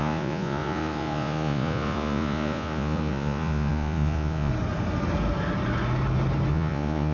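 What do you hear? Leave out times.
Koenigsegg Agera RS's twin-turbo V8, heard from inside the cabin.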